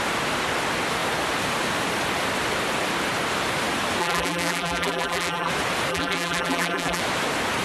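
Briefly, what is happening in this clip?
Steady rushing wind noise over a motorcycle-mounted camera's microphone while riding at speed: an even hiss with no engine note standing out.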